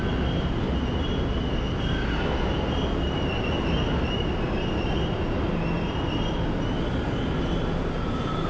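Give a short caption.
New York City subway D train rolling into an underground station: a loud, steady rumble of steel wheels on rail.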